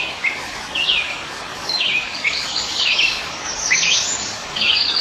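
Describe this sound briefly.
Songbirds chirping from the shoreline woods.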